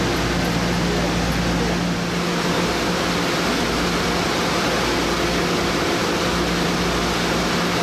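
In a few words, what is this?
train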